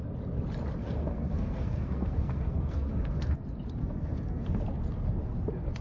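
Wind buffeting the microphone over choppy water lapping at a kayak, with a few short sharp clicks. The level dips slightly about three and a half seconds in.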